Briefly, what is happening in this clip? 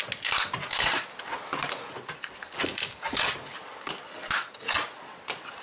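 Irregular clinks and knocks of things being handled.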